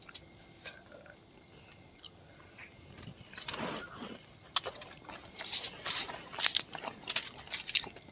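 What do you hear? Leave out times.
Close-miked eating sounds: bites and chewing of luchi (puffed fried bread) soaked in chicken curry, with irregular sharp mouth clicks and crackles.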